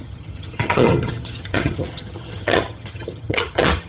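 A few short clicks and rustles of handling, about five in all, the loudest about a second in.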